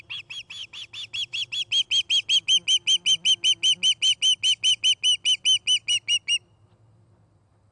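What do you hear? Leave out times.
Juvenile osprey calling.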